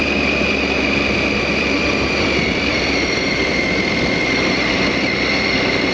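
Adventure motorcycle riding at low speed over a cobblestone road, heard from the rider's position: steady engine and road noise with a high whine that drops slightly in pitch about two and a half seconds in.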